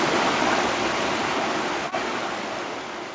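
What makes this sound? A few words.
rushing noise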